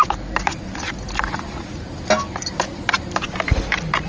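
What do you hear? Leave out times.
Steel spoon stirring a thick bread-and-milk mixture in an aluminium tray.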